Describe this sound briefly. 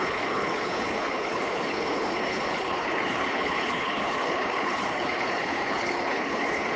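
Radio-controlled model trucks and construction machines running.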